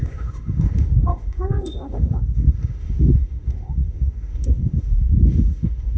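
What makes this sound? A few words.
wind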